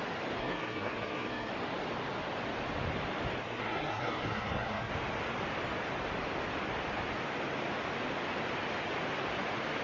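Steady, even rushing of the Waiohine River's rapids in the gorge below the swing bridge.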